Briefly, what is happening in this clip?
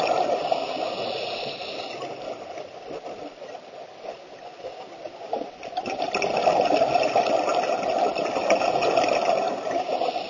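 Scuba diver's exhaled bubbles from a regulator, heard underwater: three long bubbling swells that rise and fade, with softer hissing between them.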